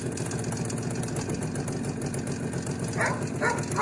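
IZh motorcycle's two-stroke engine catching on a kick-start without throttle and running at a fast, even idle, already slightly warmed up. From about three seconds in, a dog barks three times in quick succession.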